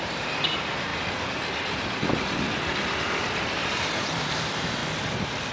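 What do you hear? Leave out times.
A diesel locomotive's air horn sounds a long chord in several long blasts with short gaps.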